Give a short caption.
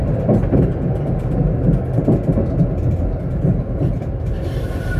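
A tram running along the rails.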